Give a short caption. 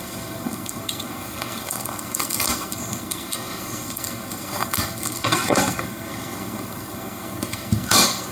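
Metal tongs and a long kitchen knife clicking and knocking against a plastic chopping board as a roast pork joint with crackling is handled and cut.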